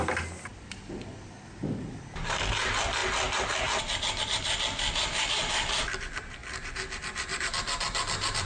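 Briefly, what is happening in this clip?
Hand sawing and filing on an aluminium tube ferrule: rhythmic back-and-forth strokes in several separate bouts, with one stretch of steady hiss and a slowly falling whine.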